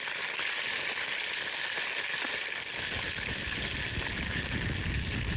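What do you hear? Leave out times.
Beef steaks frying in a skillet over an open wood fire, a steady crackling sizzle.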